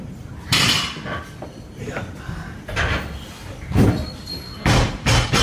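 Sharp knocks and clanks of barbell and weight-plate equipment during a set of barbell back squats. One loud knock comes about half a second in, lighter ones follow, and a quick run of three or four comes about four and a half seconds in.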